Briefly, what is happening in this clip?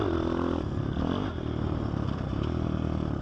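Honda CRF230 dirt bike's single-cylinder four-stroke engine under hard riding, heard close from on board. It repeatedly rises and falls in pitch as the throttle is opened and shut and the rider shifts through the gears.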